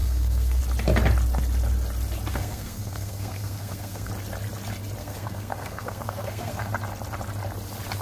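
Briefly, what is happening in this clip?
Chicken and chayote soup bubbling at a boil in a stainless steel pot, under a steady low hum.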